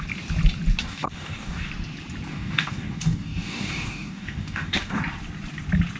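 Shallow muddy water splashing and trickling as hands dig through it for mud clams, with a few sharp knocks.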